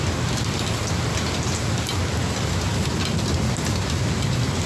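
Light rain falling: scattered faint ticks of drops over a steady low background rumble, with no thunderclap.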